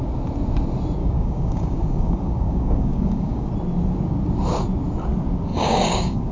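Steady low outdoor rumble on the microphone, with two short hissing noises, a brief one just before four and a half seconds in and a louder one about a second later.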